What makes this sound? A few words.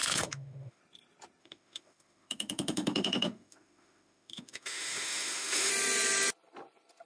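power drill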